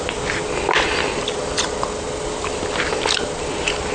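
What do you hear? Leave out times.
Close-miked mouth sounds of a person eating baked chicken: biting and chewing, with irregular sharp clicks.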